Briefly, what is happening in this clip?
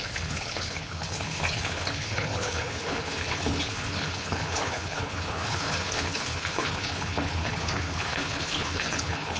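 Cauliflower pakoras (fritters of mashed cauliflower, gram flour and rice flour) deep-frying in hot oil in a kadhai: a steady sizzle with many small crackling pops.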